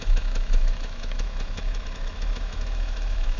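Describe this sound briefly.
Dirt bike engine running along an enduro trail, rising and falling with the throttle, picked up by a camera mounted on the bike with a heavy low rumble.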